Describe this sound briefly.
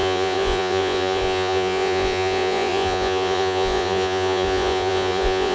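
Electric hand mixer running at a steady speed, its twin beaters whisking whipping cream in a steel bowl to stiffen it. The motor gives a constant whine.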